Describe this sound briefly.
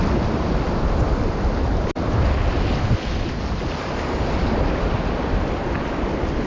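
Steady rush of whitewater in a river rapid, heard up close from a kayak running it.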